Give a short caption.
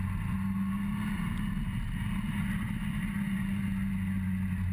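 Yamaha FZ1 motorcycle's inline-four engine running under way, its note stepping up and down several times with throttle and gear changes, over a steady rush of air.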